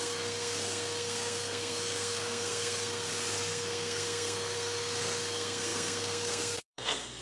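Vacuum cleaner running steadily, a hiss of air with a constant whine, its wand held against a cat. It cuts off suddenly near the end.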